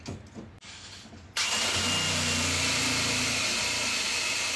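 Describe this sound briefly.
Cordless drill boring a small access hole through a gun safe's door through a drill guide, to get past a defective keypad lock.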